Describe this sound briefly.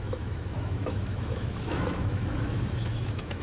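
Handling sounds from a paintbrush and a plastic-wrapped spiral-bound sketchbook being picked up and moved.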